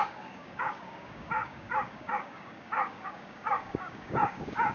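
An animal giving a quick series of short, sharp calls, about two or three a second, with a few brief gaps between groups.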